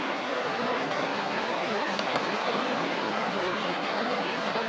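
Shallow stream flowing, a steady even rushing of water.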